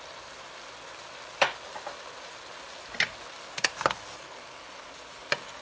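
Mixed vegetables sizzling in a stainless steel pot, with a utensil clinking against the pot about six times as they are stirred.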